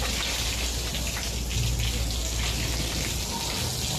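Water from a hose splashing and pattering on a hard floor: a steady hiss full of small drip ticks, over a faint low hum.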